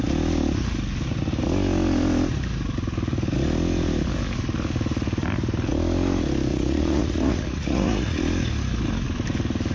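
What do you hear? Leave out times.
Dirt bike engine heard from on board while riding a muddy trail, its revs rising and falling with the throttle, with scattered knocks and rattles as the bike goes over rough ground.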